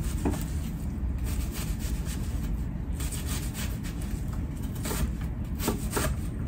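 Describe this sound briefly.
A chef's knife slicing through an onion on an end-grain wooden cutting board.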